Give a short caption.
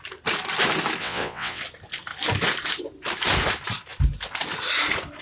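Thumps and knocks of a child climbing on a wooden bunk bed, with a few heavy thuds and stretches of rustling in between.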